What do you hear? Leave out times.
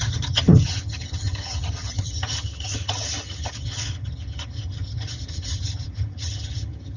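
Scissors snipping through crayon-coloured paper in a continuous run of short cuts, with the sheet rustling as it is turned.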